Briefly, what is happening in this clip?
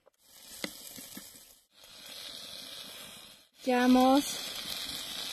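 Sliced onion, carrot and tomato sizzling in hot oil in a frying pan.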